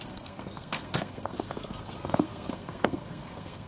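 Horse hooves clopping irregularly and footsteps in an open yard, a few sharp knocks scattered through.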